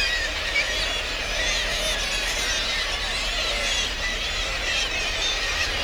Bempton, UK - Kittiwake soundscape ...
Kittiwake soundscape ... RSPB Bempton Cliffs ... kittiwake calls and flight calls ... guillemot and gannet calls ... open lavalier mics on the end of a fishing landing net pole ... warm sunny morning ...